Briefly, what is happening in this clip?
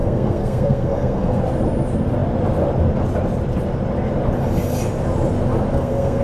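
Motor car of an MTR CNR Changchun 'C-train' EMU with IGBT-VVVF traction, heard from inside the car while running: a steady rumble of wheels and running gear, with one tone from the traction equipment rising slowly in pitch.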